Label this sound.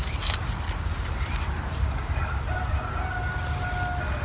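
rooster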